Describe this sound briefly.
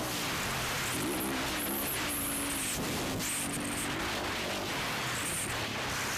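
Motocross bike engine revving hard, its pitch repeatedly climbing and falling as the throttle is worked.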